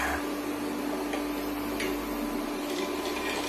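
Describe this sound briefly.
White plastic spatula stirring a thickening milk and cornflour mixture in a non-stick pan.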